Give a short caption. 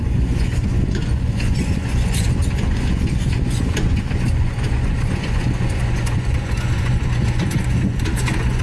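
Sany SY75 mini excavator's diesel engine running steadily as the machine works, with scattered clicks and knocks over the engine sound.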